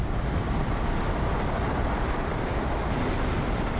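A touring motorcycle riding at road speed: a steady low rumble of wind rush, engine and tyre noise on the bike-mounted microphone.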